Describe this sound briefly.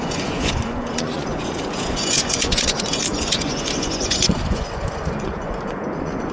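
Metal climbing gear (carabiners and protection on the rack and belay) clinking and jingling now and then, with the rope sliding, over a low rumble of wind or handling on the microphone. There are a few dull thumps.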